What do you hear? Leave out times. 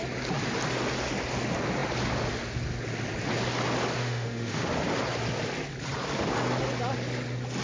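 Small waves breaking and washing up on a sandy shore.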